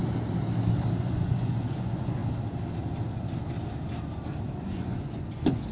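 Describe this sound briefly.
Heavy diesel dump trucks running and driving across a dirt construction site.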